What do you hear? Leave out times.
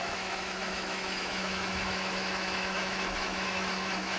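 Countertop blender running on a liquid load of sautéed spinach and coconut milk, puréeing it into a green sauce.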